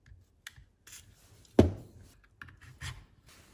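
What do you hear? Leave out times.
Handling noise from a Fiat Grande Punto's removed door lock actuator: hard plastic rubbing and small clicks as it is gripped and moved.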